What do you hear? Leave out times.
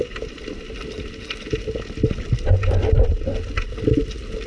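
Muffled underwater sound picked up by a submerged camera.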